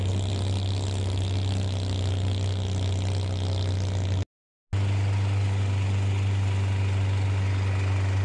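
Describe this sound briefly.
Longtail boat engine running steadily at speed, a deep even hum.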